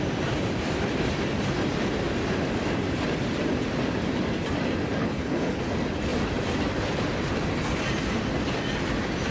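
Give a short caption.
Freight train cars rolling past: a steady rumble of steel wheels on the rails, with scattered light clicks and no break.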